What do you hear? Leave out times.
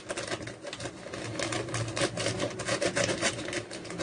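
A mixing utensil stirring semolina batter in a plastic mixing bowl: a fast, uneven run of clicks and scrapes against the bowl as the baking powder is worked in.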